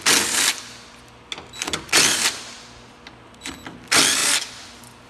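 A power tool fitted with a T30 Torx bit backing out the three bolts that hold a car door latch: three short bursts about two seconds apart.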